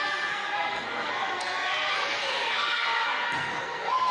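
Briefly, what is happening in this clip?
A volleyball match in an echoing gym: a ball is struck and bounces on the hardwood floor amid the players' shouts and spectators' chatter.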